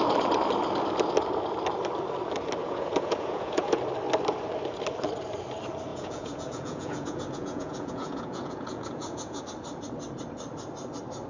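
A 16 mm live-steam garden train of ballast hopper wagons rolling past, the metal wheels clicking irregularly over the rail joints and fading as it goes. Then comes a quick, even beat from a small Roundhouse Karen live-steam locomotive approaching.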